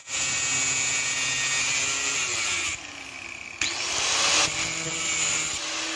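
A steady test-pattern beep fades out, then an electric angle grinder with a cut-off disc starts and cuts through a thin steel rod, its whine shifting with the load. It eases off for about a second around the middle, then bites into the rod again.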